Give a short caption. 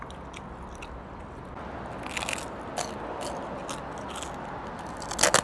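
Close-miked biting and chewing of crispy pork knuckle skin.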